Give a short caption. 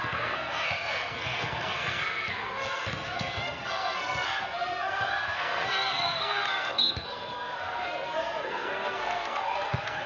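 Basketball game in a large gym: players' and spectators' voices carry across the hall, with a basketball bouncing on the hardwood floor.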